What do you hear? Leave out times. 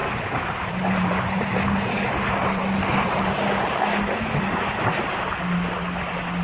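Water rushing and splashing past the hull of a Hobie Wave catamaran under sail, with wind buffeting the microphone. A low steady hum comes and goes.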